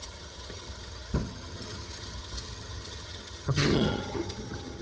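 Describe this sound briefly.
Water from a jug hitting the hot metal of an open oven, sizzling and hissing.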